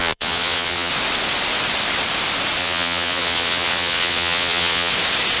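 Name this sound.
stream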